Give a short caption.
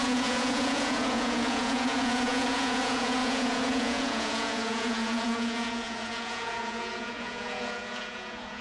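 Field of touring race cars accelerating away at a race start, many engines running together.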